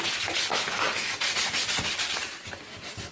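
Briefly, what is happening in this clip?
Hand sanding with a folded sheet of 400-grit sandpaper over the painted aluminium hood edge, rapid back-and-forth rubbing strokes that feather the hard edge of the new primer into the old paint.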